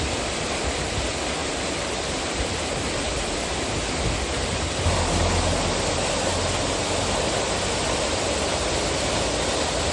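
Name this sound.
fountain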